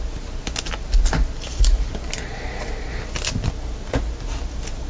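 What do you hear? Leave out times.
Trading cards being handled on a table: cards slid, tapped and set down, giving irregular light clicks and taps with a few soft thumps.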